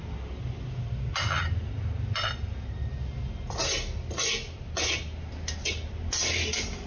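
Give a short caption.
A metal utensil clinking and scraping against a ceramic plate of stir-fried ginger and pork: two single clinks.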